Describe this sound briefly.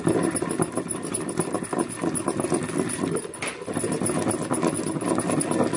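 A long wooden pestle pounding soft tomatoes with chilli and peanut powder in a stone mortar.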